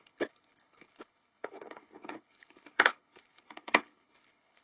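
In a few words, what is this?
container lid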